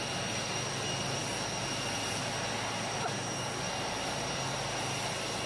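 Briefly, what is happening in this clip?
Steady jet aircraft noise from the parked Air Force One (Boeing VC-25A, a 747): an even rushing hiss with a constant high turbine whine.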